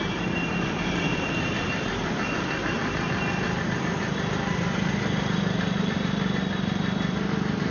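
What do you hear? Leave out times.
Cars and motorcycles driving slowly round a hairpin bend one after another, their engines running at low speed with tyre noise.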